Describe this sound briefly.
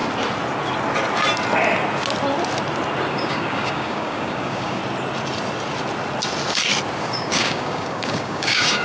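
A garden spade cutting and scraping into clay soil, with scattered knocks and steps on a wooden digging board.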